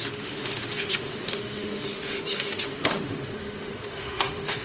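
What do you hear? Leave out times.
Wire whisk stirring a thin rice flour and tapioca starch batter in a glass bowl: wet swishing and sloshing with many quick, irregular light clicks, over a steady background hum.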